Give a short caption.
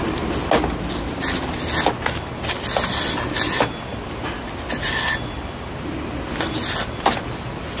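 Scattered clicks and light knocks from metal parts of a disassembled small outboard motor being handled.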